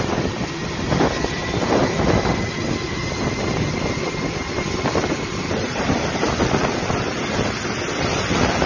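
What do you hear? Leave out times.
MH-60R Sea Hawk helicopters running on the ground with rotors turning: a steady whine and rotor noise.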